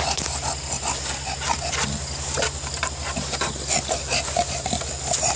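English bulldog panting in an irregular run of quick, noisy breaths.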